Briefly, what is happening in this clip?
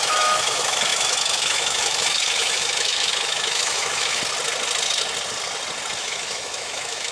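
British Rail Class 31 diesel locomotive's English Electric engine running at the back of a departing train.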